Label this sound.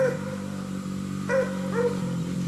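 dog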